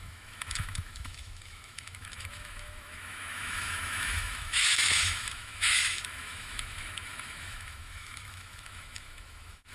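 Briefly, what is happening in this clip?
Wind rumbling on a helmet-mounted camera and the rushing hiss of a snowboard carving through deep powder snow.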